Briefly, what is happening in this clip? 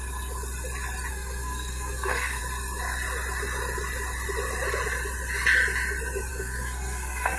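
Truck-mounted borewell drilling rig running with a steady low drone from its engine and air compressor, while water and mud are blown out of the bore.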